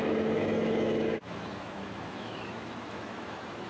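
Steady low engine drone that cuts off suddenly about one and a half seconds in, leaving faint, even outdoor background noise.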